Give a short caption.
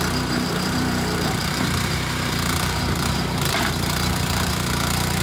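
Small engine of an ATV-towed stone picker running steadily, with a few short knocks and clanks now and then.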